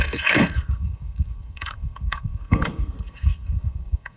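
Rifle cartridges being pressed one by one into an AMEND2 polymer AR-15 magazine, a series of irregular sharp clicks, over a low wind rumble on the microphone.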